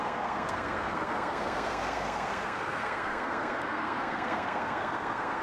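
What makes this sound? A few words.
jet engine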